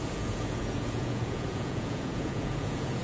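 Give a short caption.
Steady low rumble of a diesel locomotive idling in the station.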